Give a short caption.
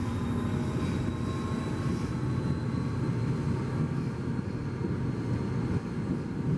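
NJ Transit push-pull commuter train hauled by a GP40PH-2B diesel locomotive going by.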